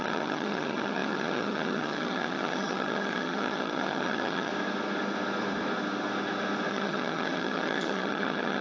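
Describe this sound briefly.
ELGi rotary screw air compressor running with a steady hum.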